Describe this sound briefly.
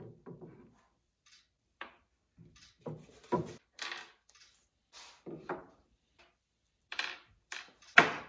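Metal machine parts and cardboard boxes being set down and handled on a wooden tabletop: a string of separate thunks and knocks with short silences between.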